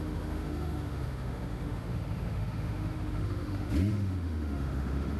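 Car engines running as a slow line of older cars drives past close by. About four seconds in, one engine revs up sharply as a car pulls past.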